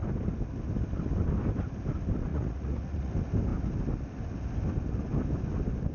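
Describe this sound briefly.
Wind buffeting the microphone of a camera on a moving VW T6 camper van: a steady, heavy low rush with the van's road noise under it.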